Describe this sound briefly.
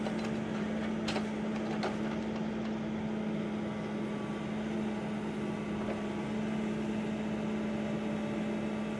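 Backhoe loader engine running steadily with a constant hum while a Dipperfox SC600 stump crusher breaks up a tree stump, giving scattered sharp cracks of splitting wood.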